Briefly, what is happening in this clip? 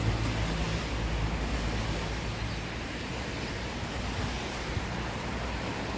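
Steady outdoor noise like wind on the microphone.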